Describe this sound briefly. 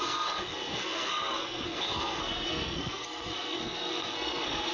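Wood lathe running with a steady motor whine.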